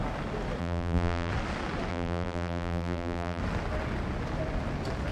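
Typhoon wind buffeting an action camera's microphone: a steady, dense rush with a heavy low rumble.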